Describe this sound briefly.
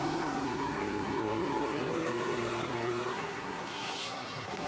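Go-kart motor heard on board, running continuously under load, its pitch rising and falling with speed.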